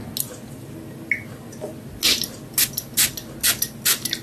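Pump atomizer of an Afnan Supremacy Noir eau de parfum bottle spraying onto the skin: about five short hissing sprays in quick succession, starting about two seconds in, the first the loudest.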